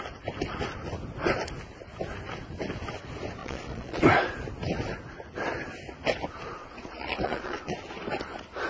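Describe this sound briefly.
Indistinct, low voices in short scattered bursts.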